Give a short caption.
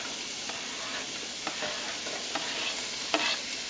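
Chopped onion and green bell pepper sizzling steadily as they hit a hot sauté pan, with a few short clicks and scrapes as more pieces are pushed into the pan from a cutting board.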